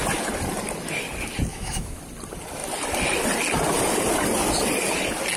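Wind on the microphone over choppy water lapping below, the noise swelling louder about three and a half seconds in.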